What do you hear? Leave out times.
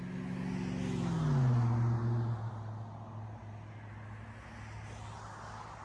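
Road traffic going by: several vehicles pass one after another, their tyre noise swelling and fading.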